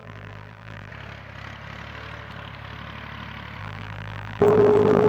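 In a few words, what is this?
tractor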